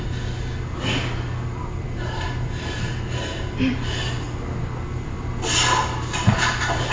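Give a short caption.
A woman breathing hard through a set of dumbbell exercise.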